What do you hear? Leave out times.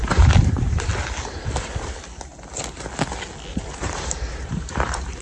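Boots of hikers walking over a dry forest floor, an uneven crunch of dirt, pine needles and twigs with rustling of packs and brush, and a few sharper cracks of sticks underfoot.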